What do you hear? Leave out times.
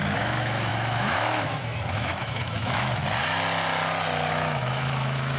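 Mountaineer monster truck's V8 engine revving hard, its pitch swinging up and down several times as the throttle is worked.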